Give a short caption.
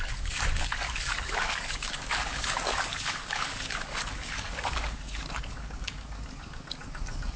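Bare feet wading and splashing through shallow muddy water, in irregular sloshing steps over a low rumble.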